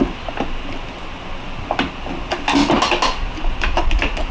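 Pry bars and hand tools clinking and knocking against a K-series transmission case as it is pried apart, with a quick run of sharp metal clanks from about two seconds in to just before the end.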